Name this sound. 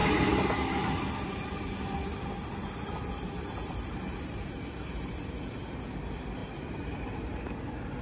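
train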